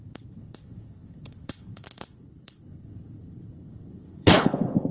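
A homemade triangle firecracker exploding with a single sharp bang about four and a half seconds in, followed by a short rumbling tail. A few faint crackles come before it.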